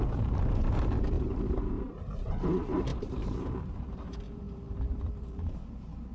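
A car sliding off a snowy road into a roadside snowdrift: a loud low rumble of the car ploughing through the snow for about two seconds, then a much quieter engine and cabin sound with a faint steady tone as it comes to rest. The sound cuts off suddenly near the end.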